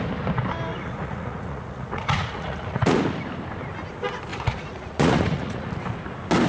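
Aerial firework shells bursting overhead: about five sharp booms spread over eight seconds, each trailing off in a rumble.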